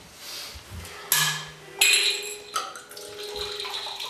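Liquid poured from a glass bottle into a glass tumbler, a steady splashing pour running for the last two seconds or so. Before it, about one and a half seconds in, a sharp glassy knock with a brief ring.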